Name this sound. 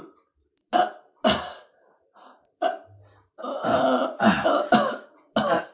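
man groaning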